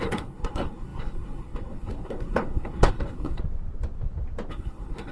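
Irregular clicks and scrapes of a sheet metal screw being turned by hand into a plastic rear wheel well liner, with the liner flexing against the wheel arch. One louder click comes about two and a half seconds in.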